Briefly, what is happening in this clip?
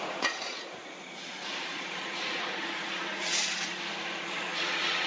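Metallic clanks and clatter at a charcoal carbonization furnace's burning fire door, a few irregular knocks over a steady hum.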